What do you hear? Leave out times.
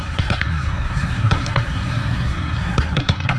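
Sharp thuds of a soccer ball being struck and caught during goalkeeper drills.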